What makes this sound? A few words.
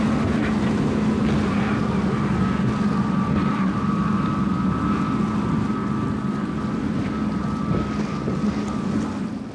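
motorboat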